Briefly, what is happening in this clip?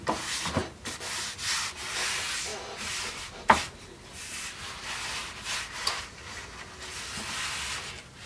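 Hands rubbing and smoothing a sheet of leather pressed around a wooden scabbard core: dry brushing rubs in several stretches, with a few sharp taps and clicks as the piece is handled.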